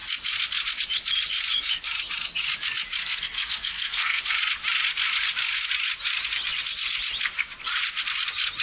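Fieldfares, many at once, giving harsh chattering alarm calls in a fast, unbroken rattle: mobbing calls aimed at a raven near their nests.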